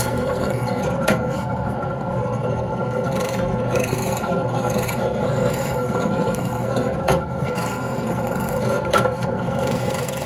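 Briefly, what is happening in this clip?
Benchtop drill press running steadily, its bit cutting holes through a plywood bulkhead, with a few sharp clicks along the way.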